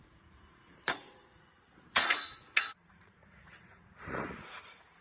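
A sharp metallic click, then a louder clank with a brief ringing tone that ends in another click, followed near the end by a short hiss, over a low steady rumble.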